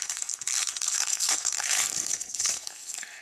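A card pack's wrapper crinkling and tearing as it is opened, a dense run of sharp crackles that fades out about two and a half seconds in.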